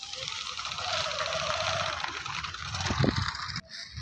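A 2012 Bajaj Discover 125's single-cylinder four-stroke engine running as the motorcycle rides out over a dirt track, with a steady low putter and a hiss on top. The sound cuts off suddenly near the end.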